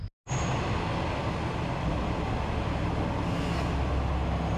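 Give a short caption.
A local train pulling into a station platform, its running gear rumbling steadily.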